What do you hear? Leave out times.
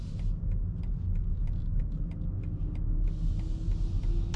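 Steady low road and tyre rumble from a BMW iX3 electric SUV on the move.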